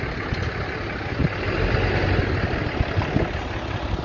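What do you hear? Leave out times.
Diesel engine of a Caterpillar 12H motor grader running steadily, with wind noise on the microphone.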